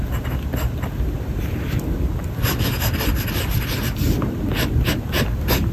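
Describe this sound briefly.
Glass dip pen nib scratching faintly over notebook paper as a word, loops and short lines are written in ink, in a string of small irregular scratches.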